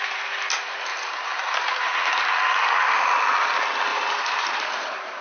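Model Class 66 diesel locomotive running along the track: its motor whirs and its wheels roll on the rails. The sound grows louder as it passes close by about two and a half seconds in, then fades, with one sharp click about half a second in.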